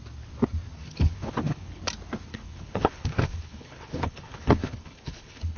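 Irregular knocks and clicks, about a dozen over six seconds, from parts and tools being handled while the car's trunk interior is put back together.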